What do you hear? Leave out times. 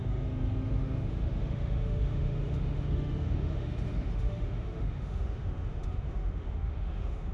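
Mercedes ML 270 CDI's 2.7-litre five-cylinder diesel heard from inside the cabin, accelerating with a low rumble.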